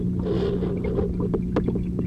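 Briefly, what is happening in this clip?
Aquarium pump humming steadily at a low fixed pitch, with many sharp clicks and crackles throughout.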